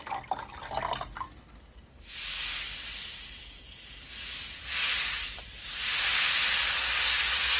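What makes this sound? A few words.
pouring water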